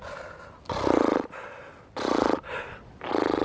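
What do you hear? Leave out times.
A rock climber breathing hard under strain.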